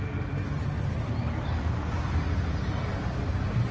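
Steady low rumble of motor vehicles running on the street, a police motorcycle and cars moving slowly past, with a faint murmur of voices from the crowd.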